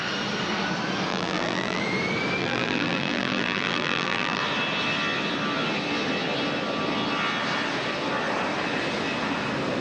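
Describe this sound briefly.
Jet airliner engines with a broad roar.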